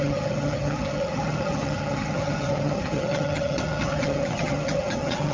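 JCB 3DX backhoe loader's diesel engine running under load with a steady whine as the backhoe arm digs. About three seconds in, a rapid even ticking, about five a second, joins in.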